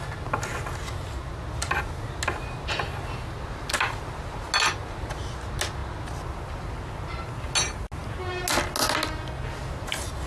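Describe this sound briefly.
Scattered small clicks and knocks of a metal spoon and a tin can handled on a tabletop.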